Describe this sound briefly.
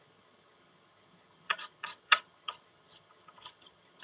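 Kitchen knife chopping garlic on a wooden cutting board.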